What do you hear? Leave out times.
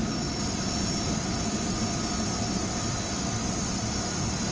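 Turbofan engines of an Airbus A330-223F freighter (Pratt & Whitney PW4000 series) running at taxi power: a steady jet rush with a high whine.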